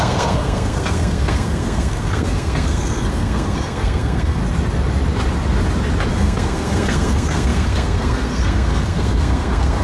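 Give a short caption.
Freight train cars, boxcars and covered hoppers, rolling past at low speed: a steady rumble of steel wheels on rail with clickety-clack over the joints.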